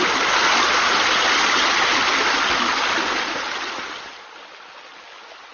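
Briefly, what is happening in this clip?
Steady rushing, splashing water of swimming-pool water features such as deck jets.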